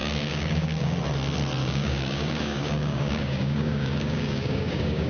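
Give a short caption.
Racing quads' engines running hard on a dirt track, their pitch rising and falling as the riders throttle on and off through the course, with more than one engine heard at once.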